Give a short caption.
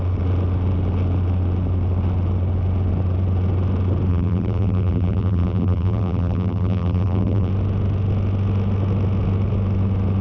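Kawasaki KLR650's single-cylinder engine running steadily at road speed, with a rush of wind and road noise.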